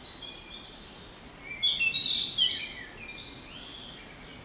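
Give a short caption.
Great tit nestlings begging in the nest box.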